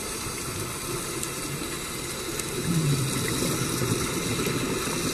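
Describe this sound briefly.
Scuba diving heard underwater: a steady watery hiss.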